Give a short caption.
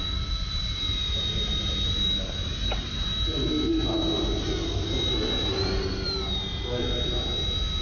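Eachine E129 micro RC helicopter's motor running with a steady high-pitched whine.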